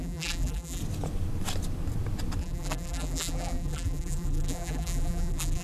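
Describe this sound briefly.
1990 Upper Deck baseball cards being flipped through by hand, one card slid off the stack after another: soft, scattered clicks and slides of card stock over a low steady hum.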